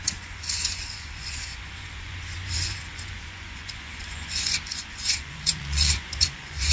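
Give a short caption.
Old hand-wound steel tape measure being handled.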